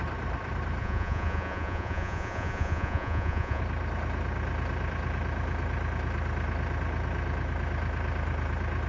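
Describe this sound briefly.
Kioti tractor's diesel engine running steadily while it drives a hydraulic log-loader crane, with a steady higher whine over the engine note.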